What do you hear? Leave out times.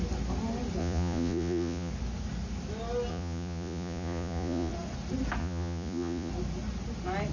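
Seasoned steak meat frying in a pan: a steady sizzle over a low hum.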